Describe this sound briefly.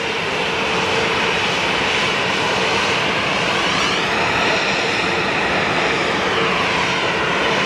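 Boeing 737-800's CFM56-7B turbofan engine running steadily, a jet whine with a held hum.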